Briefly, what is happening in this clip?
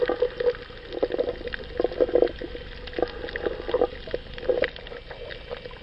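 Muffled underwater sound picked up by an action camera held below the surface: irregular bubbling and gurgling with scattered sharp clicks and a faint steady hum.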